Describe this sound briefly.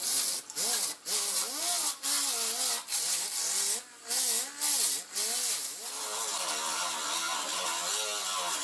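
Power grinders working on the bare steel of a car's quarter panel, taking it down ahead of body filler.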